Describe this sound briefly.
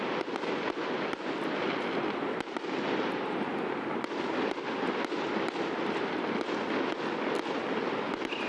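Aerial fireworks bursting.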